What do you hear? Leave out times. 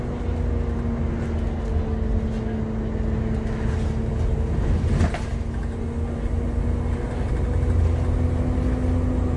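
Volvo B7TL double-decker bus heard from inside on the move: the engine's hoover-like whine over a heavy low rumble. The pitch steps down and climbs back up several times as the bus changes gear and pulls on.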